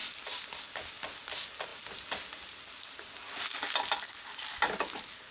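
Vegetable jeon (Korean pancakes) sizzling in oil in a non-stick pan, with a wooden spatula scraping the pan as the pancakes are pressed and turned. The scraping is strongest about three to five seconds in.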